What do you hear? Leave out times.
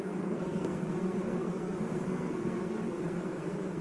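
Steady hum of a honeybee colony buzzing on its combs inside the hive, a dense low drone with a wavering pitch.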